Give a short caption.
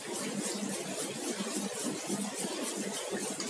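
Steady hiss of a compressed-air spray gun and paint booth ventilation, with a low steady hum underneath.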